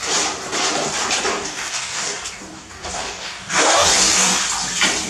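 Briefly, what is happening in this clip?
Irregular splashing and sloshing of water as a pillow is scrubbed by hand in a metal basin of soapy water.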